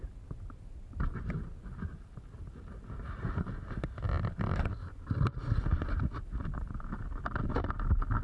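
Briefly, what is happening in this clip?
A hooked fish thrashing and splashing at the surface as it is reeled in beside the boat.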